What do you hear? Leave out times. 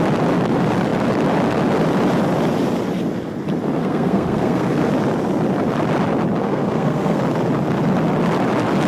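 Loud wind buffeting the microphone while riding down a ski slope, mixed with the hiss and scrape of sliding over packed snow.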